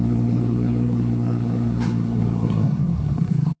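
Nissan 240SX engine idling steadily at its twin exhaust tips, then winding down and dying out about three seconds in as it is switched off.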